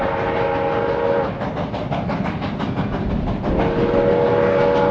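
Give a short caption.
Soo Line 1003, a 2-8-2 Mikado steam locomotive, approaching with its exhaust chuffing rapidly and growing steadily louder.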